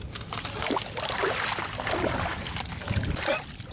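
A pile of wet grass, weeds and roots rustling in many quick crackles as hands pull it apart, with some watery trickling.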